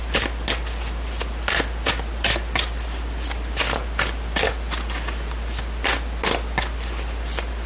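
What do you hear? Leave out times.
A deck of tarot cards being shuffled by hand.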